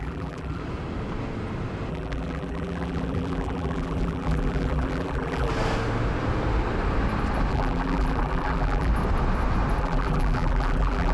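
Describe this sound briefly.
Steady road and engine noise heard from inside a moving car, with a deep rumble.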